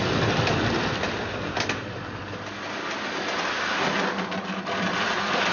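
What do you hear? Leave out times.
Lionel O gauge toy steam train running on three-rail tinplate track: a steady mechanical whir and rattle of its motor and wheels on the rails.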